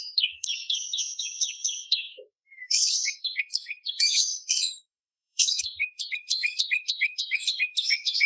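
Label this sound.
songbird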